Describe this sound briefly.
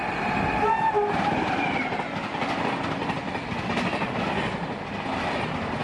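An electric locomotive's horn sounds as the express approaches, and its pitch drops as it passes.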